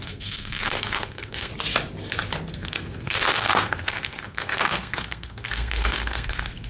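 A chocolate bar's red outer wrapper and inner foil crinkling and tearing as it is unwrapped by hand, in an irregular run of rustles and crackles, loudest about three seconds in.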